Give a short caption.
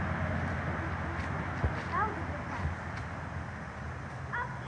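Steady outdoor wind noise on the microphone.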